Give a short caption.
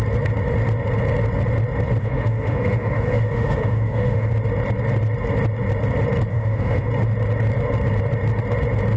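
Steady rumble and wind noise of a bicycle riding over wet pavement, picked up through a handlebar-mounted action camera's housing, with road traffic alongside. It runs loud and unchanged throughout.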